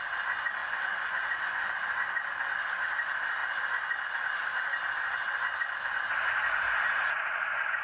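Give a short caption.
HO scale model locomotives running along the layout track: a steady whirring rattle of motors and wheels on the rails.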